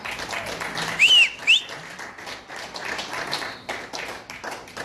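A small audience applauding and cheering, with two short whistles about a second in. The clapping thins out toward the end.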